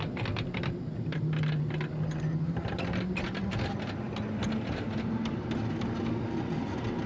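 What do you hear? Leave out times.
Miniature ride-on garden railway train running over its track, with a steady rumble of wheels on rail.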